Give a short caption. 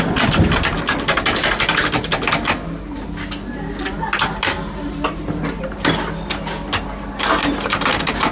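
Hydraulic lift car travelling.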